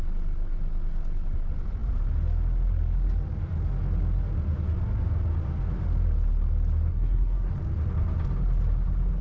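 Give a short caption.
Road vehicle on the move.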